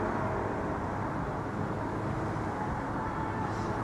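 Class 466 Networker electric multiple unit pulling away, a steady rumble of the train running on the rails with a faint whine from its traction motors.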